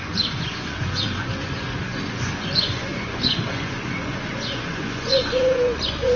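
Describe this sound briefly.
Garden birds calling.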